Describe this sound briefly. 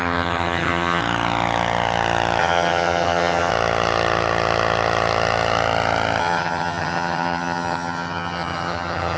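Homemade paramotor's single-cylinder four-stroke engine, breathing through a chambered aluminium muffler. It idles faintly.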